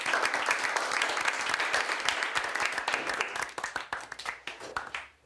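A small group of people applauding with their hands, the clapping thinning out to a few separate claps and stopping about four and a half seconds in. A short louder sound follows near the end.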